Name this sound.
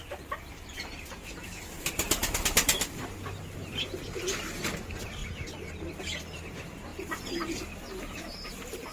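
bird wings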